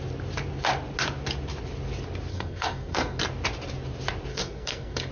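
A deck of tarot cards shuffled by hand: irregular quick card snaps and slaps, the louder ones about a second in and about three seconds in.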